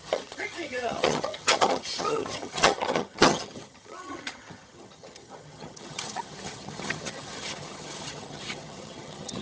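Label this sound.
footsteps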